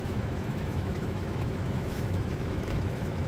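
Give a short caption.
Steady rain falling, with many individual drops ticking sharply here and there.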